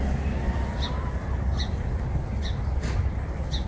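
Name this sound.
bird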